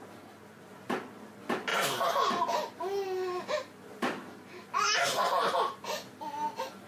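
A baby girl laughing in repeated bursts, a deep, hearty 'dirty' laugh with a pitched squeal in the middle, and a few short sharp knocks between the laughs.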